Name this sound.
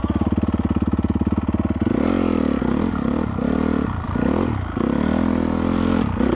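motorcycle engine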